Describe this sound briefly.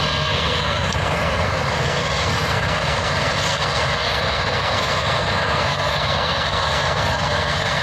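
Claas Lexion 780 combine harvester running while harvesting barley: a steady engine and threshing drone with a constant high whine over it.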